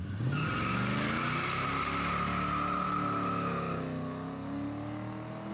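Car engine revving up with a long high tire squeal, as in a burnout. The squeal fades out partway through while the engine keeps running, dropping in pitch near the end.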